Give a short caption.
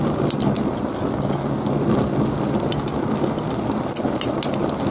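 Fire crackling in a grill, with irregular sharp pops over a steady low rush of burning.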